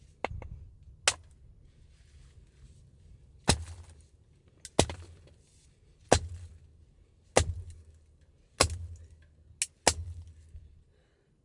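Small hatchet splitting firewood on a wooden chopping round: a series of sharp wooden knocks, about one every second and a quarter, as the log stuck on the blade is struck down onto the round.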